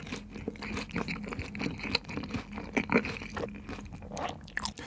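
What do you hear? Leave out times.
Close-miked crunching and chewing of crispy boneless fried chicken.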